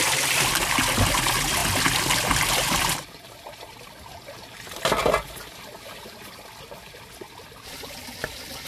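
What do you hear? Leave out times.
Water trickling and splashing.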